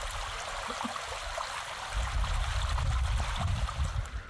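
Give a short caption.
Shallow stream of water running over rock in a gully, an even rushing hiss.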